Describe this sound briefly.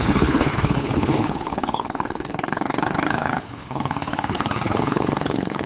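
Royal Enfield Bullet single-cylinder motorcycles ridden up the road one after another and passing close by, engine pitch rising and falling as they come through.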